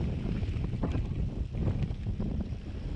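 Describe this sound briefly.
Wind buffeting the microphone of a handlebar-mounted camera on a mountain bike descending a dirt trail, with the rumble of tyres on dirt and frequent knocks and rattles from the bike over bumps.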